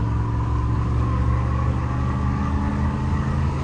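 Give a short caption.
Gasoline V8-type engine of an old stock pickup truck pulling steadily under acceleration, heard from inside the cab, its pitch rising slowly as road speed builds. It runs on freshly replaced spark plugs and plug wires, which the driver feels give smoother, stronger power.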